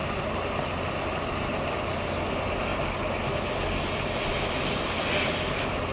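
Self-heating hot pot's water-activated heating pack boiling under the covered pot: a steady hiss of steam venting through the hole in the lid.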